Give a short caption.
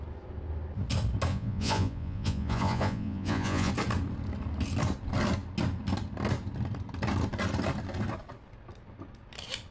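Hard plastic clicking and clacking as Beyblade tops are fitted to their launchers and ripcords threaded in, in two bursts of rapid clicks with a louder knock between them.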